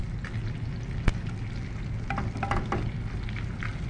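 A butter-and-flour roux sizzling gently in a stone-coated pan while a silicone spatula stirs and scrapes it. Two sharp knocks come about a second apart just after the start, the first the loudest sound, and a few light clicks follow later.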